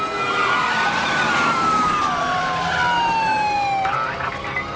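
Police car siren wailing: one slow rise and fall, rising again about four seconds in, over the rush of cars speeding past.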